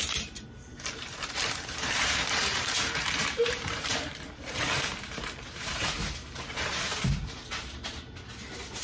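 Handling noises: gold-tone metal wire bangles clicking together as they are slipped onto a wrist, then rustling and light knocks of packaging being handled, with one dull thump about seven seconds in.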